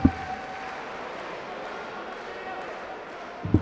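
Two darts thudding into a bristle dartboard, about three and a half seconds apart, over a steady murmur of arena crowd noise.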